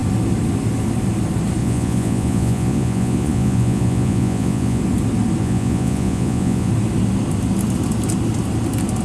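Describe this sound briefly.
Steady cabin hum inside a Boeing 777-300ER on the ground: a constant rush of air over a low drone, with a couple of thin steady whining tones above it.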